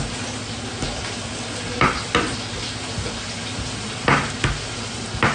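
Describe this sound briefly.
Chef's knife slicing raw beef and striking a plastic cutting board.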